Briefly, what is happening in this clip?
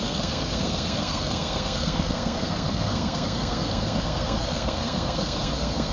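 Steady rushing and splashing of water pouring from a pipe outlet into a small stream pool, with a low rumble underneath.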